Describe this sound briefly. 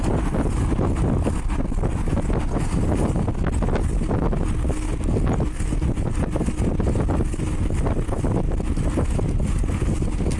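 Loud, steady wind buffeting the microphone of a camera riding on a moving bicycle's handlebars.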